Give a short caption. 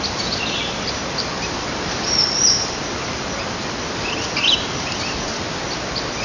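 Forest ambience.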